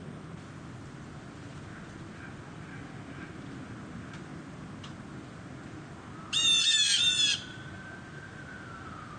210913 Blue Jay, calls many, close, urban backyard, TORONTO 9am
Blue Jay calls, backyard, urban residential, Toronto. Roof mounted CS-10EM mics.